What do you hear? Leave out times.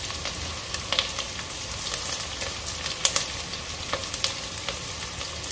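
Sliced onion, whole spices and fresh curry leaves frying in coconut oil in a steel pot over medium-low heat: a steady sizzle with scattered sharp crackles.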